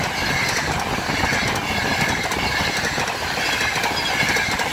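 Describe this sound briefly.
An EP20 electric locomotive hauling the Nevsky Express passenger train rushes past at speed, with steady wheel and air noise.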